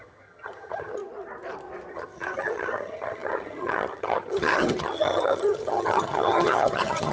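Dog barking and yelping, starting about half a second in and getting louder, with a series of short sharp barks.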